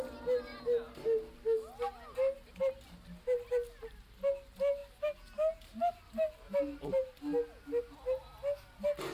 rudolstadt, theatre square, water orchestra - rudolstadt, theatre square, water orchestra 02
Another recording of the water orchestra. Here a violin player of the rudolstadt orchestra trying to intonate the tune of Freude schöner Götterfunken on a water pump organ.
soundmap d - topographic field recordings and social ambiences
6 October 2011, 16:21